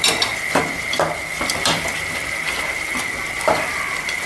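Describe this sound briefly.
Metal spatula scraping and knocking against an aluminium pot, irregular clanks as snails in their shells and vegetables are stir-fried, over a low sizzle.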